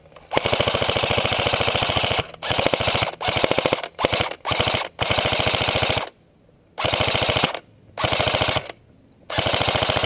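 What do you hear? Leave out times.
Airsoft electric gun (AEG) firing full-auto, a rapid stream of shots cycling in bursts. Several short bursts come close together.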